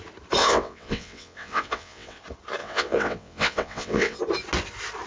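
Plastic cover of a diesel parking heater being handled and pressed onto its clips: a scattered series of short clicks and knocks, the loudest near the end.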